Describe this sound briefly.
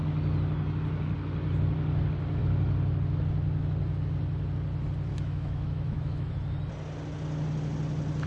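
Continuous rushing of river water and wind noise on a kayak-mounted camera, with a steady low hum underneath.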